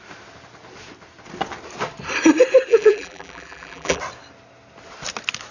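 Several sharp knocks and taps, with a short run of quick pulsed vocal sounds about two seconds in, the loudest moment.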